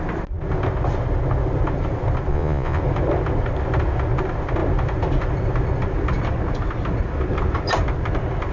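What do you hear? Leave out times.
Running noise of a Rajdhani Express passenger coach heard from inside the compartment: a steady low rumble with faint wheel clicks.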